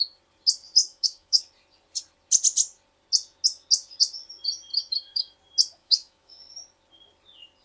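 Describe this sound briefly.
Male Van Hasselt's sunbird (purple-throated sunbird, the 'kolibri ninja' of Indonesian bird keepers) singing hard: quick runs of thin, high chirps and twitters, one burst after another with short pauses between.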